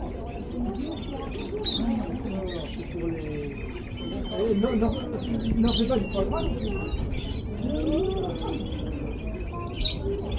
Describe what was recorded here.
Recording made at the weekly Sunday bird market which has been happening at this location since 1808. At the time of recording it was still known as 'Le Marché aux fleurs et aux oiseaux' until it was changed on the 7th June 2014 to 'Le Marché aux fleurs Reine Elizabeth II' after Queen Elizabeth's state visit.